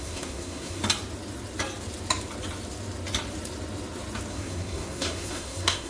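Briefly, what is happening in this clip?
Sliced bitter gourd and tomatoes sizzling in oil in a frying pan over a steady low hum, with scattered sharp clicks of a utensil knocking against the pan as the vegetables are stirred.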